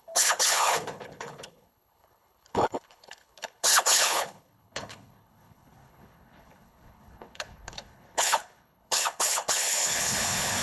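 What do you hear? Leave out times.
A few short whirring bursts from a cordless ratchet driving fasteners on the engine top, with quiet between them.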